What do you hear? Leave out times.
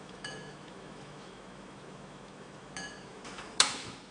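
Small food chopper blending cauliflower.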